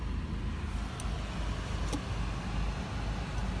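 Steady low rumble of the Peugeot 308's 1.6 diesel engine idling, heard inside the cabin, with two faint clicks about a second and two seconds in.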